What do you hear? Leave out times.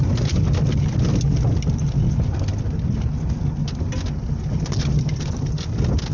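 Lada Niva's four-cylinder engine running steadily with a low drone, heard from inside the cabin while driving slowly over a rough, leaf-strewn forest track, under a dense stream of crackles and knocks from the tyres and the rattling body.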